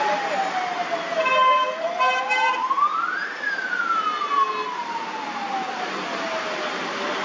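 Ambulance siren wailing slowly, one long fall, a rise and another long fall, over steady road traffic noise. Several short car horn honks sound about one to two and a half seconds in, with another horn about three and a half to four and a half seconds in.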